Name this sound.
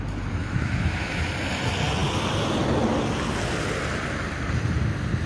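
diesel locomotive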